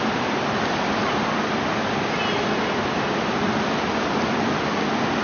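Steady rushing, splashing water noise of an indoor swimming pool, with faint voices in it.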